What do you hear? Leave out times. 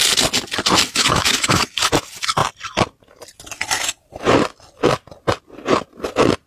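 Crushed white ice being bitten and chewed.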